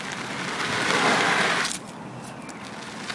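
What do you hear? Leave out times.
Gloved hands pressing and rubbing a sheet of gritty roofing felt down onto a glued baseboard, shifting it into position: scattered crackles and scrapes.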